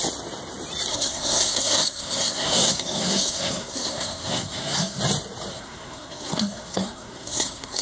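Wooden beehive being handled and worked: wood rubbing and scraping with rustling, and two sharp knocks close together near the end.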